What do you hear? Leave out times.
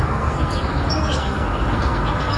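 Outdoor background.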